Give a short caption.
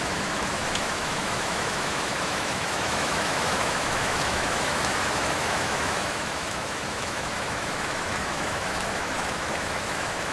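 Steady rain falling: a dense, even hiss with a few individual drops standing out.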